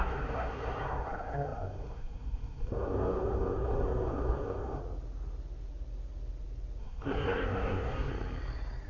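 A man's voice making mock-monster growls and groans, three long drawn-out growls, the first and last sliding down in pitch, over a steady low hum.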